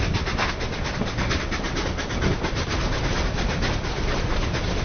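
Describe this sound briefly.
Cumbres & Toltec narrow-gauge steam train running, heard from an open coach window: a steady low rumble with fast, dense clatter from the wheels and running gear.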